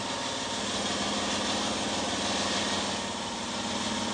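A motor running steadily with a constant low hum that does not change.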